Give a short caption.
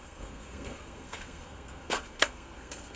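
A ceramic hair flat iron clicking as its plates are clamped shut and opened on sections of hair: about seven sharp clicks, unevenly spaced, with a low steady hum underneath.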